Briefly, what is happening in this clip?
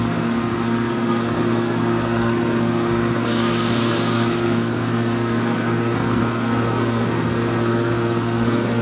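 Steady hum of a hydraulic metal baler line running, with several fixed tones held throughout.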